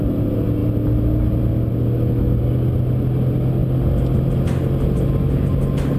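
Dodge Dakota's 4.7-litre V8 and exhaust droning steadily at cruising speed, heard from inside the cab over road noise, with a couple of sharp clicks near the end.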